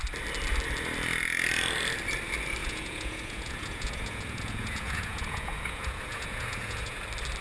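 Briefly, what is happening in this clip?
Wind buffeting the microphone of a camera on a moving bicycle, with a rumble that surges and fades and small knocks and rattles from the ride.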